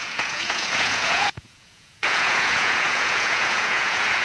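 Audience applauding, a dense patter of many hands. It cuts out for under a second about one and a half seconds in, then comes back steady.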